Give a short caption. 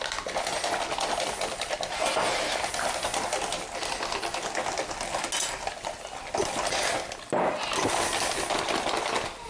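Sealed plastic drink pouch holding water and lemon energy-drink powder being shaken to mix.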